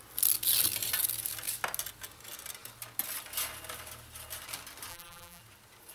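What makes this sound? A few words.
wire stripper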